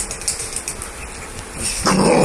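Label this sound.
dog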